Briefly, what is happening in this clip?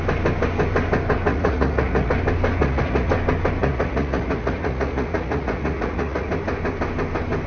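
Top-load washing machine agitating a load in soapy water: a steady low motor hum under a fast, even, rhythmic churning and sloshing.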